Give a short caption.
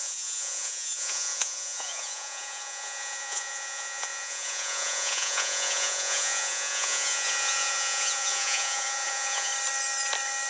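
A handheld power tool grinding metal: a constant scratchy hiss.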